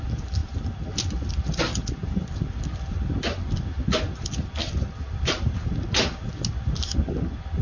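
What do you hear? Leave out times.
Scattered sharp clicks and taps as hands peel stick-on plastic letters from a clear plastic backing sheet and press them onto a car hood. A low steady rumble runs underneath.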